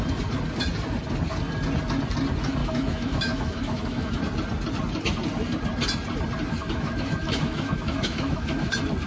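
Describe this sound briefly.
Steam traction engine running stationary, belt-driving a stone crusher: a steady low rumble of machinery with scattered sharp clicks and knocks.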